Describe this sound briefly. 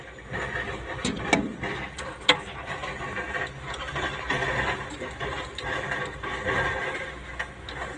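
Ratchet wrench clicking in short runs, with scattered sharp metal knocks, as the bolts of an excavator engine's timing cover are tightened, over a steady mechanical noise.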